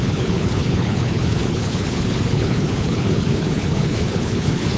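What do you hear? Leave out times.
Storm surf breaking and surging against a sloped concrete seawall, a continuous heavy wash of water. Strong wind buffets the microphone, adding a steady low rumble.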